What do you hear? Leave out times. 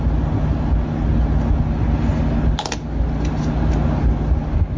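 Steady low rumbling hum with a constant drone, from a machine or fan running in the room, with a few sharp small clicks and taps as tiny plastic model parts are handled and fitted.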